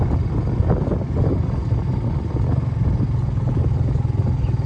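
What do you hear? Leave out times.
Steady engine drone and road noise of a moving vehicle heard from inside its cabin.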